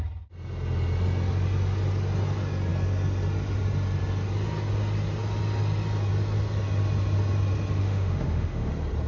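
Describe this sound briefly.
Small vehicle engine running while driving along a dirt track, its low hum stepping up and down in pitch with the throttle.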